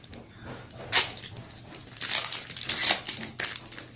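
Wrapper of a Panini Prizm trading-card pack crinkling and crumpling as it is handled and opened. The crackles come in irregular bursts, loudest about a second in and again around two to three seconds in.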